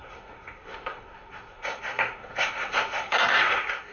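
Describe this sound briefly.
A small junior hacksaw cutting through a thin wooden board in short, uneven strokes.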